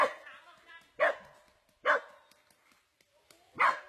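A dog yelping in pain and distress, four sharp high cries about a second apart with a longer gap before the last, while a snake has hold of it.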